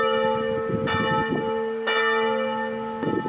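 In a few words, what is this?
church bell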